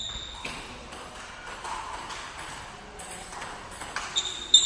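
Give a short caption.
A table tennis ball clicking off paddles and the table during a rally, each hit a sharp, ringing ping.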